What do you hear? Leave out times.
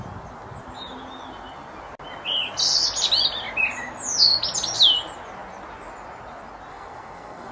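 European robin singing: three short phrases of high, thin, quickly changing warbling notes with pauses between them.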